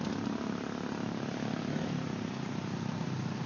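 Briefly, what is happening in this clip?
ATV engines running and revving, rising and falling in pitch, as the machines plough through a flooded mud ditch.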